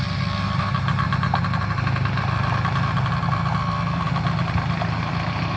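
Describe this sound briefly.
Mini bike engine running, its pitch rising and falling as it is ridden.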